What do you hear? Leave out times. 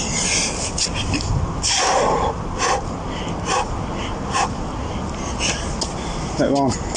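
A man breathing hard from the exertion of nonstop burpees with press-ups.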